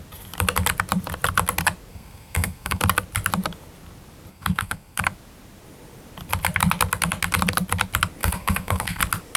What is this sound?
Sound effects > Objects / House appliances
Typing this description on a Keychron K7 Pro mechanical keyboard, Gateron brown low-profile tactile switches. Recorded in a small room using Zoom H2n in mid/side mode. I make frequent errors and there is some breath noise as the mic is directly in front of my face.
brown, click, clicking, gateron, keyboard, keystroke, mechanical, mechanical-keyboard, switches, tactile, tap, tapping, type, typing